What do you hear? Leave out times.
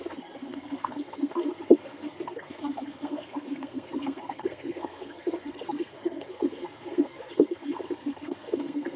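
A small rocky creek trickling and burbling, a continuous uneven babble of water that is fairly quiet.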